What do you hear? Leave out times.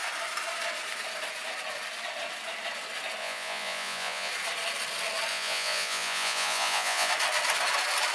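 Battery-powered toy model high-speed train running on plastic track, its small electric motor and wheels making a steady whirring rattle that grows louder as the train comes close.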